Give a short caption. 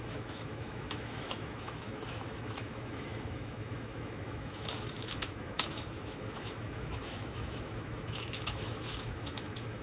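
Small scissors snipping paper in short, irregular cuts while trimming around a printed image, faint throughout.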